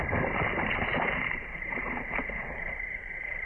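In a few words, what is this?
ambience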